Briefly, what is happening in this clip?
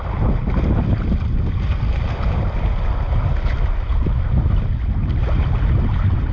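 Steady wind buffeting the microphone, mixed with water rushing past the hulls of an inflatable catamaran under sail.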